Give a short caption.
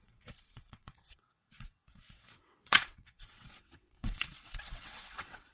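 Handling noise from a handheld camera being swung about.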